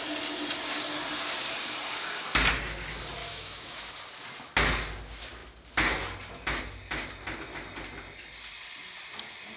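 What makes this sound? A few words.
running water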